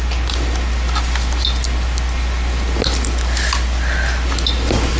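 A few isolated sharp clicks and taps over a low steady hum, the clearest about three seconds in.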